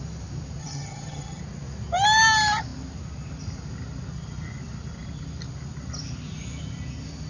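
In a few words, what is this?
monkey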